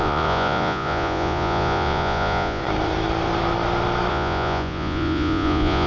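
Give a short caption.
Monkey-style bike with a 140cc YX single-cylinder four-stroke engine accelerating hard through the gears.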